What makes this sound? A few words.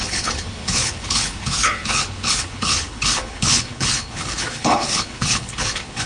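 wire brush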